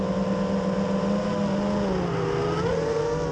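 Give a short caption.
FPV freestyle quadcopter's brushless motors and propellers, heard through the onboard camera: a steady buzzing whine whose pitch rises and falls with the throttle.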